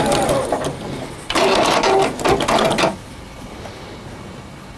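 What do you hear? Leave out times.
Juki computerised sewing machine stitching a seam at a steady, fast speed.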